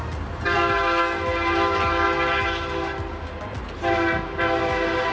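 Locomotive horn sounding two blasts, a chord of several steady tones: a long one of nearly three seconds, then a shorter one near the end, over the low rumble of the passing train.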